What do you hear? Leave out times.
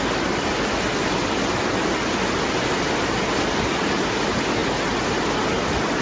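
Heavy rain: a steady rush of rain noise.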